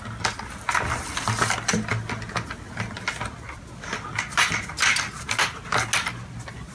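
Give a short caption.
Empty plastic 5-gallon bucket clattering, knocking and scraping as a German Shepherd shoves it about and carries it in its mouth, with its wire handle rattling.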